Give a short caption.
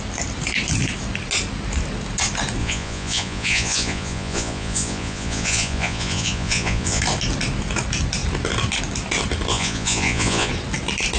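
Box-cutter blade scraping and carving a bar of dry, hard soap: irregular crisp crackles and clicks as shavings break off.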